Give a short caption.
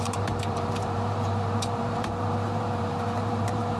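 A steady mechanical hum, with a few sharp clicks and taps as a cardboard shipping box is handled and slit open with a box cutter.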